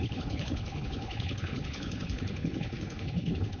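Engine of an irrigation pump set running steadily in the background, heard as a continuous low drone under a rough rumble.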